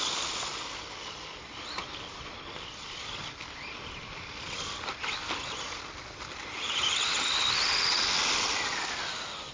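Radio-controlled electric motorcycle's brushless motor whining as the bike runs over grass. The whine swells and rises in pitch about seven seconds in, is loudest around eight seconds, and then fades.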